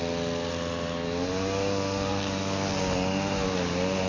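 A small engine running steadily in the background, its pitch wavering slightly and dipping a little a couple of times.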